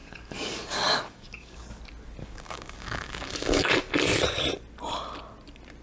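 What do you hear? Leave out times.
Biting into a whole peach close to the microphone.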